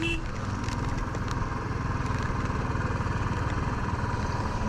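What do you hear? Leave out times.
Motorcycle engine running steadily as the bike rides on, mixed with strong wind buffeting the microphone in a gale.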